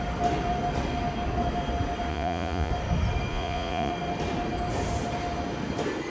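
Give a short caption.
PKP InterCity passenger coaches rolling past on the rails, a steady rumble of wheels with a single steady high-pitched tone over it and a few faint clicks.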